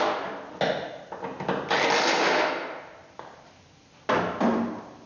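Cordless impact wrench running in several short bursts, driving in and tightening the deck-lid hinge bolts. The longest burst comes about two seconds in.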